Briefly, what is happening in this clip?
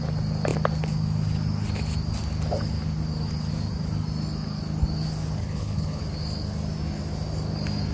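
Crickets chirping steadily.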